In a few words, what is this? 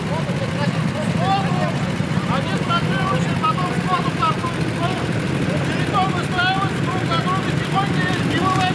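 go-kart engine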